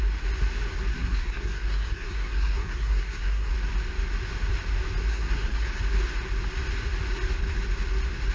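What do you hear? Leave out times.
Steady wind rush and road noise from a car driving at road speed, picked up by a camera mounted outside on its hood.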